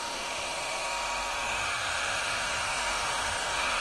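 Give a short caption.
Cordless electric hair clipper running with a steady buzz while trimming the beard's bottom line under the jaw.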